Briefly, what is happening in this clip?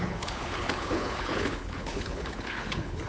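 Gooseneck microphone being handled and adjusted: rubbing and scattered short clicks over a steady low hum.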